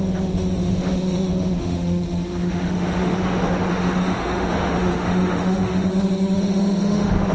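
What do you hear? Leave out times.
Multirotor's motors and propellers buzzing steadily, heard from a camera mounted on the frame.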